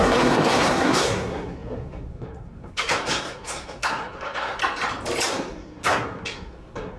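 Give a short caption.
Metal clattering inside an aluminium livestock trailer as its folding deck and latches are worked.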